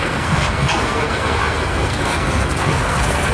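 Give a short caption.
Cars of a mixed freight train rolling past: the steady rumble of steel wheels on the rails, with occasional faint clicks over the rail joints.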